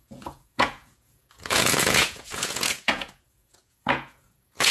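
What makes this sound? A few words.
playing cards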